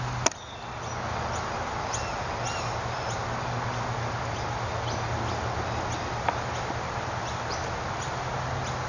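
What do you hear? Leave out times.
Outdoor backyard ambience: a steady background hiss with a constant thin high-pitched tone and many short, faint high ticks scattered throughout.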